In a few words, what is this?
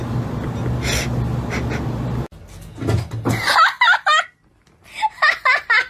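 laughter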